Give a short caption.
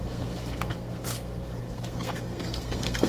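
Steady low hum of a tank room full of running aquarium pumps and filters.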